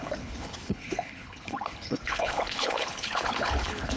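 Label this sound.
water splashing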